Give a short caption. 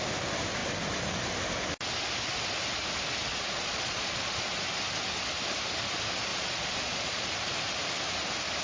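Waterfall pouring over rock ledges into a pool: a steady rush of falling water.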